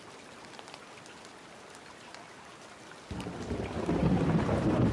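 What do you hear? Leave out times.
Rain hissing steadily.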